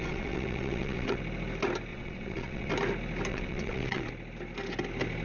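John Deere compact tractor's diesel engine running steadily while it works the backhoe, with a few short scrapes and knocks as the steel bucket digs and scrapes dirt out of a trench.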